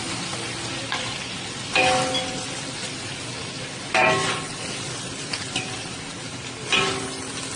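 Shrimp sizzling in a wok while a metal spatula stirs them, knocking and scraping against the pan about six times. Each knock rings briefly, and the loudest comes about three and a half seconds in.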